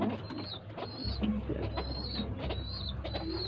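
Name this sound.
pigeon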